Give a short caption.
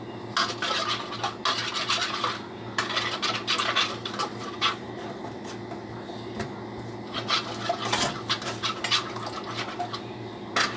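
Metal spoon beating eggs in a ceramic plate, clinking and scraping against the plate in bursts of rapid taps with pauses between.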